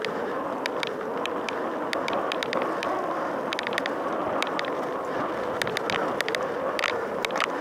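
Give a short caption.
Mountain bike rolling fast over a dirt forest trail: a steady rumble of knobbly tyres on the ground, with many sharp, irregular clicks and rattles as the bike jolts over bumps.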